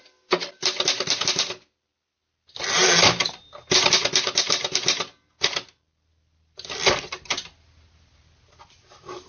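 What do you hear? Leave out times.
Sperry Rand Remington Streamliner plastic-bodied portable typewriter being typed on.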